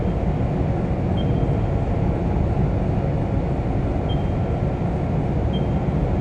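Haas VF-2 CNC vertical mill running a probing cycle: a steady machine hum with four short high beeps in two pairs.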